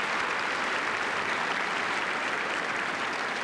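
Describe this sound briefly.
Large audience applauding.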